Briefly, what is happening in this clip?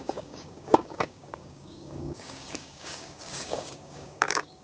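Camping kit being handled by hand: a string of light clicks and knocks.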